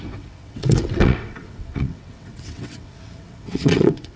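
Plastic supplement tubs being handled and set down on a kitchen counter: several short knocks and thuds, the loudest about a second in and near the end.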